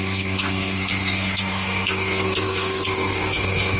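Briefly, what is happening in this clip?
Bereket portable milking machine running while milking a cow: the electric motor and vacuum pump hum steadily, with an even, regular ticking from the pulsator.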